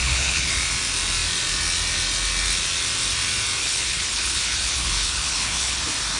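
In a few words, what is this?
grooming machine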